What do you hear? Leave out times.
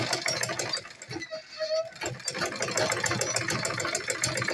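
Straight-stitch sewing machine running fast as it stitches a seam through fabric.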